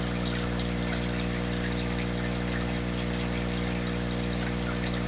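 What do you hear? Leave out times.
Aquarium pump humming steadily, with water bubbling and trickling.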